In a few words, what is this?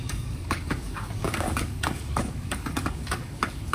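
chicken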